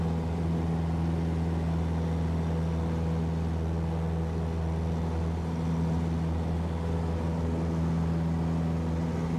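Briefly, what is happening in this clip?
Cessna Skyhawk's single piston engine and propeller running at climb power after takeoff: a steady drone heard inside the cabin.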